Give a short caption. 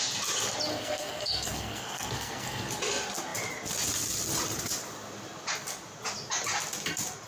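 A flock of babblers feeding on a tabletop.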